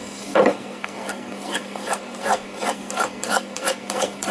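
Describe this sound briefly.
Small Victorinox pocketknife blade being stropped on a wooden paddle strop loaded with polishing paste to finish a dulled edge.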